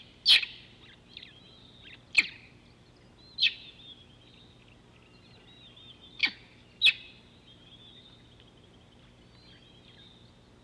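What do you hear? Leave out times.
Birds calling.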